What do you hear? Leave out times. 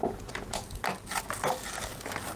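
Toy packaging being opened: scissors snipping at a cardboard-and-plastic toy box and a clear plastic doll box crinkling, giving a scatter of irregular sharp clicks and snaps.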